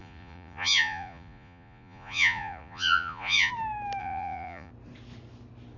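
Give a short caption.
Bengal kitten mews: a string of short, high-pitched calls with gaps between them, many rising and falling in pitch.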